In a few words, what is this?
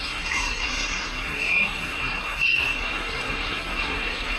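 ambience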